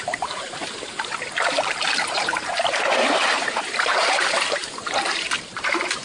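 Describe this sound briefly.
Pond water splashing and sloshing as a person wades through it waist-deep and climbs out.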